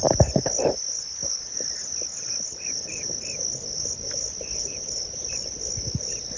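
A chorus of insects trilling steadily at a high pitch in an even pulse, with a few low bumps and rustles in the first second.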